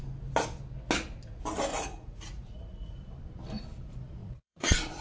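Metal spatula scraping and knocking around a heavy-bottomed kadhai while stirring wheat flour roasting in ghee, about two strokes a second. A short gap near the end, then one louder knock on the pan.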